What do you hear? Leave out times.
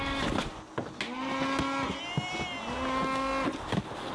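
Cattle mooing repeatedly, about five short calls steady in pitch, with sharp knocks and clatter between them over a low rumble.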